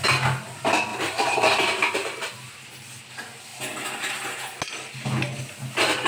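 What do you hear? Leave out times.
Perforated steel skimmer scraping and clanking against a metal kadhai as fried green chillies are scooped out onto a steel plate, in irregular strokes with short pauses between them. A steady low hum runs underneath.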